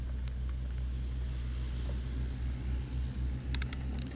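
Steady low drone of a mini excavator's diesel engine running, with a few sharp clicks near the end.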